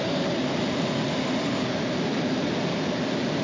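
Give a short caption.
Steady, even machinery drone of a running parallel refrigeration compressor rack.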